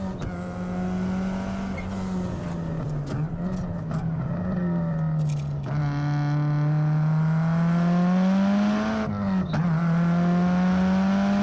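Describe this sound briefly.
Turbocharged flat-four engine of a 1999 Subaru Impreza GC8, stroked to 2.2 litres and fitted with equal-length stainless headers and a 76 mm exhaust, heard from inside the cabin while driven hard. The engine note climbs steadily under acceleration and drops sharply at each gear change, several times over.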